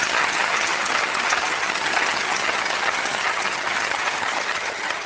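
Large audience applauding, dense steady clapping that eases off slightly near the end.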